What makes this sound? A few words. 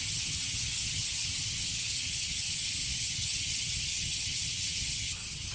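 ambience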